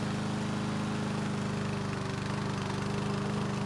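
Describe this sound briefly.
Engine of a remote-control tracked lawn mower running steadily, its pitch dipping briefly a few times.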